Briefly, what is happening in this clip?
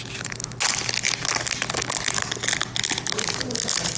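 Foil wrapper of a Pokémon Celebrations booster pack being torn open by hand.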